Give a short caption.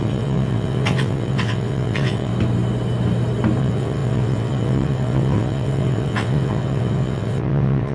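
Steady low hum of an ice-cream-roll machine's refrigerated steel pan running.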